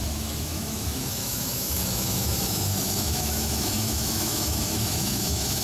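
Oxy-acetylene torch freshly lit and burning acetylene alone, before the oxygen is opened: a steady rushing hiss, a little louder from about two seconds in.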